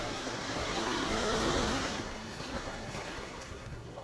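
Small surf washing in the shallows, swelling louder about one and a half seconds in and then easing off, with wind rumbling on the microphone.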